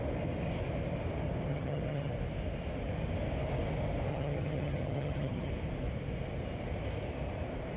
關渡大橋, Tamsui Dist., New Taipei City - Traffic Sound
The Bridge, Traffic Sound
Zoom H4n+Contact Mic